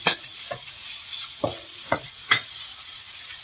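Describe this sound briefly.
Minced garlic and ginger sizzling in hot oil in a wok, with a steady hiss. A wooden spatula scrapes and knocks irregularly against the pan as the aromatics are sautéed.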